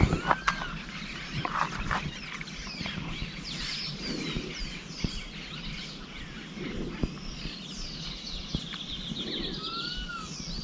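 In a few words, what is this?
bird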